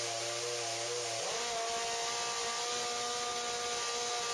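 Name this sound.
race car engine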